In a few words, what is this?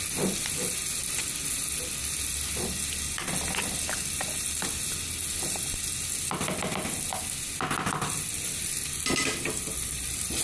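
frying food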